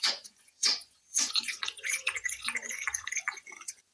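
Juice draining from a toy feeding bottle into a baby doll's mouth. A few sharp clicks come first, then a run of small irregular drips and bubbling.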